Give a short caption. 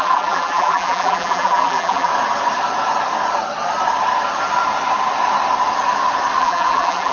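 Handheld hot-air blow dryer running steadily, drying freshly applied chalk paste on a silk-screen transfer.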